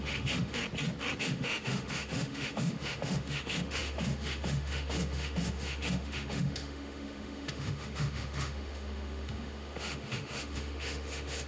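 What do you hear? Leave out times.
Farrier's rasp filing the bottom of a horse's hoof to level it for a shoe. It comes in runs of quick rasping strokes with short pauses between them.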